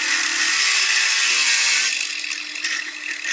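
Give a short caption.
A wood chisel picking and scraping a broken spindle stub out of a hole in a wooden chair seat: a run of small clicks and scrapes.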